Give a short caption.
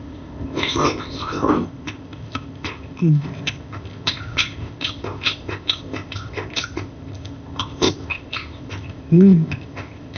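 Close-miked wet chewing of udon noodles and kimchi, with many small mouth clicks.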